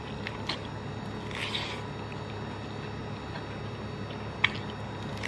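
A person eating instant noodles with chopsticks: a few short wet mouth clicks and a brief slurp about a second in, over a steady low hum.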